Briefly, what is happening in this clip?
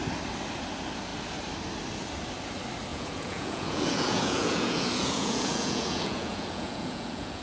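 Double-deck passenger train running past below, a steady rumble of wheels on the rails.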